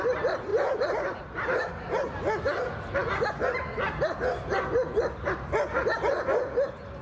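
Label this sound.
dog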